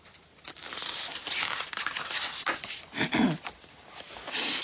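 Pages of a glossy photobook being turned by hand: paper swishing and rustling in several strokes, the loudest a little past three seconds in and another near the end.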